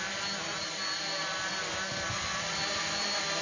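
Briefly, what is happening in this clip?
JAF hexacopter's six brushless motors spinning 11x5-inch propellers, hovering in place under GPS position hold. A steady drone made of several close tones that waver slightly against each other as the motor speeds shift.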